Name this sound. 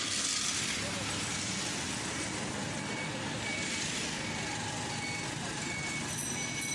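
traffic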